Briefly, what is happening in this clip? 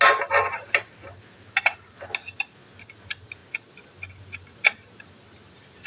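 Small plastic clicks, taps and scrapes from handling a toy locomotive's plastic body shell and chassis, with a few louder clatters scattered through.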